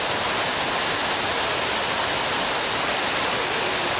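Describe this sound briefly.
A steady, unbroken rush of water, a loud even hiss with no rhythm and no breaks.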